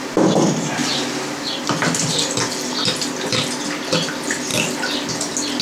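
Warm water pouring in glugs from a plastic bottle into a three-litre glass jar, splashing as the jar fills. A single sharp knock, the loudest sound, comes just under half a second in.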